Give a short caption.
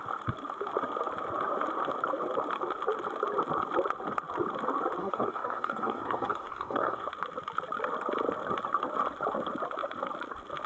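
Underwater ambience picked up by a camera: a steady, dense crackling and bubbling hiss that slowly swells and fades.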